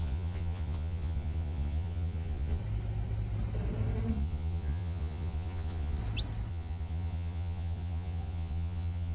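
An insect chirping steadily: a thin, high pulsing note about twice a second over a steady low rumble. A single short falling whistle sounds about six seconds in.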